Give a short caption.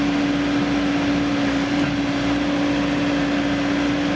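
Caterpillar backhoe loader's diesel engine running at a steady speed with a constant hum while the backhoe digs.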